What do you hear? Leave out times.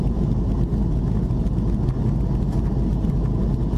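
Steady cabin roar of an Airbus A330-300 in its climb after takeoff, engine and airflow noise heard from a window seat.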